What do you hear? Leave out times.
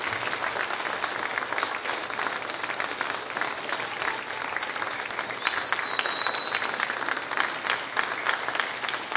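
Audience applauding steadily, many hands clapping.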